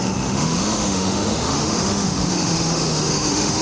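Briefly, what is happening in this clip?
Onboard motorcycle engine under way, its pitch rising and falling as the rider accelerates and eases off through a run of curves, over a steady rush of wind noise.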